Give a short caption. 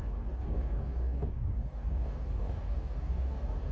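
Steady rush of wind buffeting the microphone of a camera mounted on a hang glider in flight, a loud low rumble of airflow.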